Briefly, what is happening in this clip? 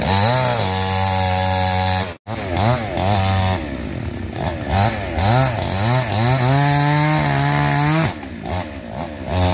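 Chainsaw cutting up a wind-felled tree, its engine revving up and dropping back again and again as it bites into the wood.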